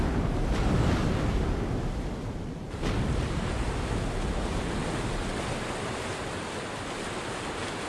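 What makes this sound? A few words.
water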